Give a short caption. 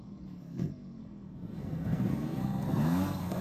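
Trials motorcycle engines running and being blipped, the revs rising and falling several times.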